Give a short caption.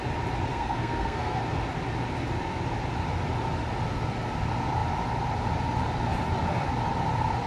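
Steady running noise inside a Breda P2550 light-rail car at speed: an even rumble of the wheels on the rails and the car's running gear, with a constant hum above it.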